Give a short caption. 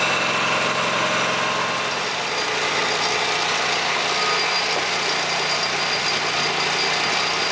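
Portable concrete batch plant and mixer running, with a steady mechanical drone from its drive and rotating drum.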